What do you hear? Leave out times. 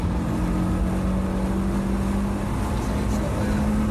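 Turbocharged Peugeot 106 GTI engine heard from inside the cabin under hard acceleration. Its pitch climbs and drops sharply several times as it goes through the gears.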